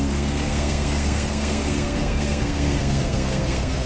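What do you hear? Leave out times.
Speedboat engine running under way, with water splashing and spraying against the hull. It starts abruptly.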